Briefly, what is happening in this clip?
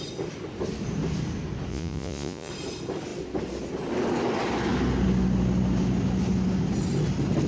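Passenger train coaches rolling past close below, steel wheels running over rail joints and points with a clickety-clack.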